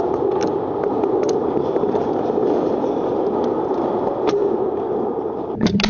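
Paintball markers firing, scattered sharp pops across a large hall, with a close burst of several shots about five and a half seconds in, over a steady rushing noise.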